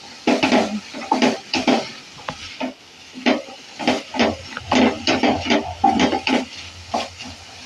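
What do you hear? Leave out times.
Wooden spatula stirring diced brinjal and vegetables in an aluminium pot.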